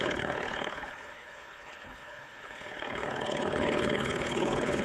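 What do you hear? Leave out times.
Milling machine running with a 10 DP gear cutter while cutting the teeth of a 13-tooth gear: a loud, steady whine with several tones.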